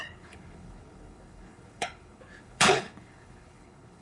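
All-metal tactical pen's point being struck into the lid of a steel food can: three sharp metallic knocks, the first near the start, the second about two seconds in and the third, the loudest, just under a second later with a brief ring.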